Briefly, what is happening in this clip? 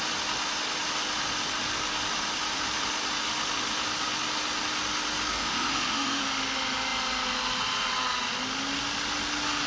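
Corded electric drill fitted with a polishing pad, running steadily as a buffing machine to polish epoxy resin. Its motor hum sags briefly in pitch several times, as when the work is pressed against the pad.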